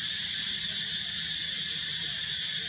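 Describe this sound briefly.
A continuous, high-pitched insect drone, such as a chorus of cicadas, holding a steady level throughout.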